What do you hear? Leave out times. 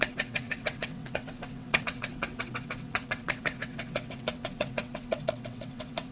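Stiff round brush stippling paint onto a board journal cover.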